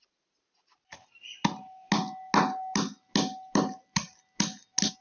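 Garlic cloves being pounded in a metal bowl: a steady run of sharp knocks, about two and a half a second, starting after a second and a half of silence, with the bowl ringing after each strike.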